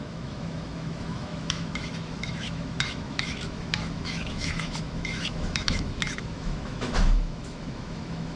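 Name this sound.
stirring utensil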